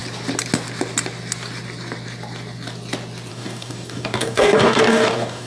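A spoon stirring thick, creamy liquid in a plastic basin, with light clicks and scrapes of the spoon against the bowl over a steady low hum. A sharp click comes about half a second in, and a brief, louder noise about four and a half seconds in.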